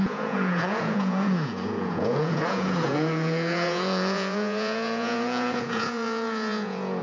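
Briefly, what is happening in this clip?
Rally cars' engines revving hard on a special stage. The pitch climbs and falls again and again as the cars accelerate, shift and lift for corners.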